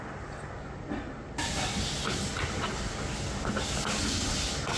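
Steady hiss that gets louder about one and a half seconds in, followed by scattered light clicks and taps of small kit parts being handled.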